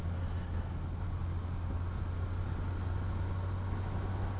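Motorcycle engine running steadily while riding, a steady low drone with wind and road rush over it.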